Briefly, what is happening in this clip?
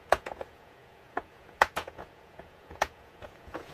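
Sharp plastic clicks and snaps, about eight scattered unevenly, as a plastic pry tool works around the edge of a Samsung 700T tablet-laptop's clipped-together case to open it.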